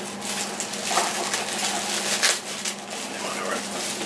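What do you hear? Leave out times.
Red wrapping paper crinkling and tearing as a wrapped box is unwrapped by hand.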